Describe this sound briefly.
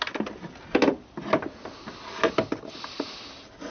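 Irregular clicks, knocks and scrapes of hand tools and parts being worked in a car's engine bay, in bursts.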